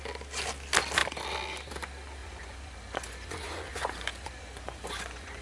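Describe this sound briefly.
Handling noise from a camera being carried and repositioned: scattered taps, clicks and brief rustles over a faint, steady low hum.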